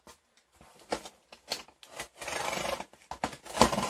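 A box and its packaging being handled: scattered clicks and scrapes, then two longer rasping scrapes near the end, with a sharp knock between them.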